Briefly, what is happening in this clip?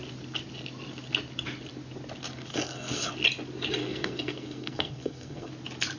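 Close-miked chewing and mouth sounds of a person eating homemade tortilla-crust pizza, with scattered small crunches and clicks.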